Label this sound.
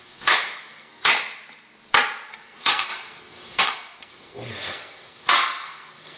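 hammer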